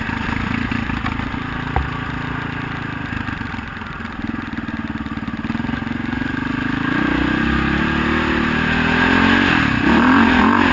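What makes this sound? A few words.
dirt bike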